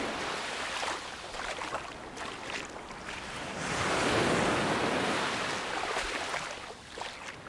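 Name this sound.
sea waves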